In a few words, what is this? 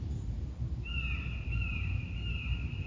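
bird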